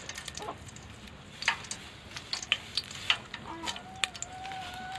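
Mustard seeds dropped into hot oil in an aluminium pot, sizzling with scattered sharp pops and crackles as they temper. A long steady tone runs through the last second and a half.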